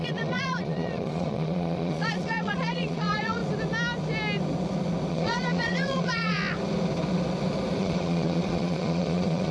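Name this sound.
wind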